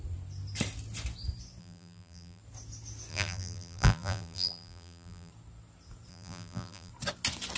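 Sparse light taps and rustles from a puppy nosing and licking a split coconut husk on concrete, with one sharper knock about four seconds in. A few short bird chirps are heard over a faint low hum.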